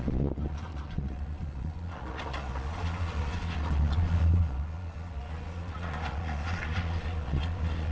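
Caterpillar 320 excavator's diesel engine running steadily, with two spells of irregular scraping and clatter from the work.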